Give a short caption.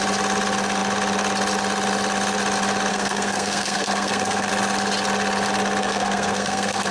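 Home-movie film projector running: a steady whirring hum with a constant pitch.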